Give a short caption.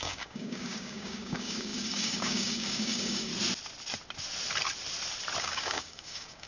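Plastic stretch film and foil insulation sheet crinkling and rustling as they are handled and pressed onto a shelter wall, with sharp clicks and taps scattered throughout.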